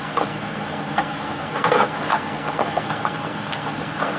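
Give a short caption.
Irregular light clicks, taps and rustles of fingers working in a wall's switch opening, handling the switch and fishing out the thermostat wire bundled behind it.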